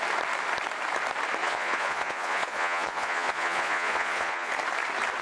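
Large audience applauding loudly, a dense steady clatter of many hands clapping in a big hall.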